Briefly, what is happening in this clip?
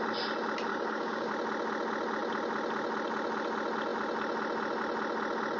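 Simulated engine sound from an ESP32 RC engine sound controller, played through two small speakers.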